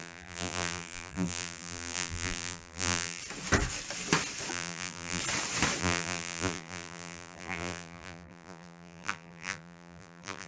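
Thin protective wrapping sheet being peeled and pulled off a flat-screen TV, rustling and crinkling with many small clicks. It thins out to a few faint ticks over the last few seconds.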